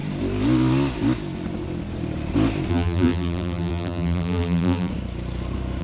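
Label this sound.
dirt bike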